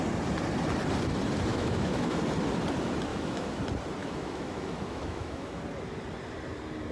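Small ocean waves breaking and washing up onto a sandy beach, the surf swelling over the first few seconds and then easing off.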